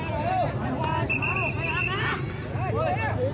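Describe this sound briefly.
Voices of a ngo longboat crew calling out as they make ready for a start, with a whistle blown in three short blasts and a steady low hum underneath.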